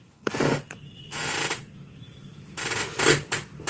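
A handful of short rustling, scuffing noises close to the microphone, like a hand handling the phone or brushing clothing, coming at uneven intervals.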